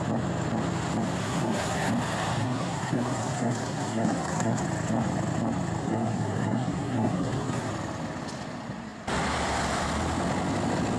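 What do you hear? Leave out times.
Scania truck's diesel engine pulling a loaded container trailer.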